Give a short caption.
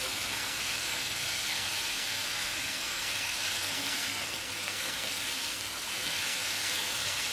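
Thinly sliced marinated beef sizzling steadily in hot oil in a nonstick frying pan as it is stir-fried with chopsticks and a wooden spatula.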